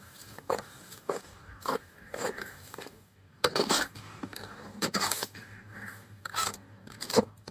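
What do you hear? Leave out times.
Metal ladle stirring and scraping a thick beetroot halwa mixture in a large metal pot.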